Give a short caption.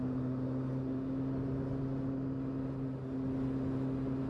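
Triumph Speed Four's inline-four engine running at steady revs while the motorcycle cruises.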